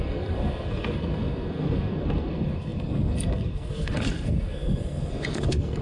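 Wind rumbling on the microphone over open water, with a few short sharp clicks as a spinning rod and reel are worked by hand.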